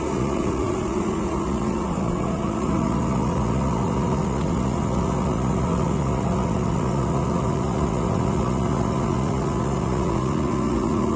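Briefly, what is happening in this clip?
A vehicle engine running under load as it drives, heard from the driver's seat.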